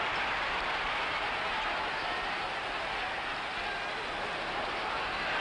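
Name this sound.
crowd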